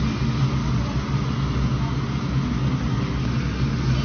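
Steady low hum of room noise, a constant drone with a faint even hiss over it and no distinct events.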